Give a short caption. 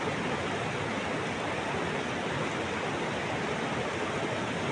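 Steady rushing of a hill stream in spate, fast floodwater running without let-up.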